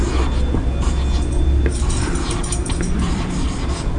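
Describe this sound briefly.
Marker pen writing on a whiteboard: a run of short, irregular scratchy strokes as the letters are written, over a low steady hum.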